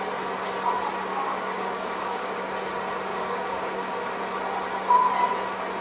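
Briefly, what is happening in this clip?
Steady fan-like hum and hiss with a low constant tone underneath, broken by two brief faint sounds.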